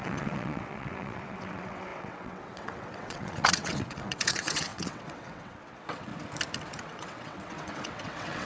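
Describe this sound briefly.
Riding noise from a bicycle: steady rolling and rattling.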